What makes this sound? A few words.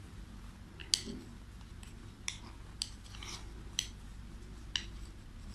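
knitting needles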